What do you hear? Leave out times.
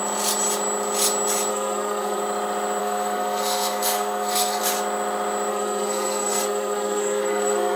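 FMS ME109 RC warbird's electric motor and propeller running steadily at constant throttle on the bench.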